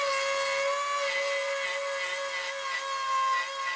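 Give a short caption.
Dremel rotary tool in a 335 plunge router attachment, mounted under a router table, running with a high, steady whine.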